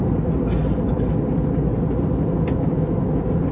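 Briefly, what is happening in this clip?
Steady cabin roar of an Airbus A321 airliner in descent: engine and airflow noise, with a faint steady hum under it and a few light clicks.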